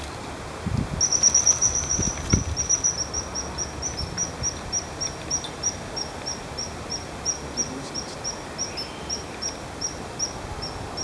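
Common kingfisher giving a long series of short, shrill, high whistled calls. They come quickly at first, then slow to about three a second. A few low thumps come in about a half to two and a half seconds in.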